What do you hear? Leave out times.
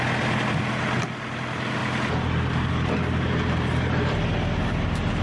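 Semi-truck diesel engine running steadily, its note shifting a few times.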